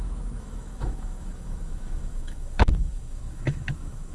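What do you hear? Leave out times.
Car driving slowly over a slushy road, heard from inside the cabin as a steady low rumble.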